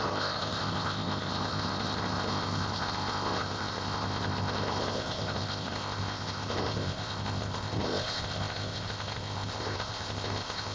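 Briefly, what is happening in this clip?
Road traffic at an intersection: engines idling and vehicles passing.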